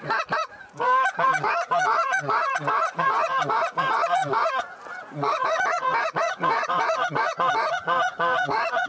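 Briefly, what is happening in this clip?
Canada goose calling.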